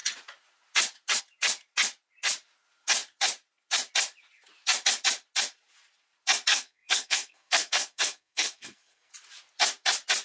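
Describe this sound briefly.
Pneumatic upholstery stapler firing staples through leather into a wooden panel.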